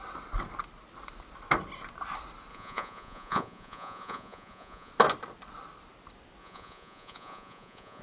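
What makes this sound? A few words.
footsteps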